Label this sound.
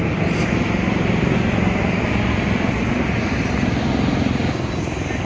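river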